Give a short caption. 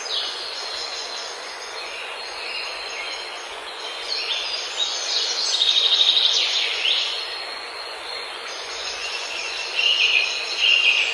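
Small birds singing over a steady background hiss.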